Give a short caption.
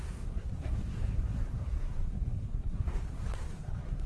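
Heavy wind buffeting the microphone over the rush of waves and wake as an outboard-powered center-console boat runs through rough water.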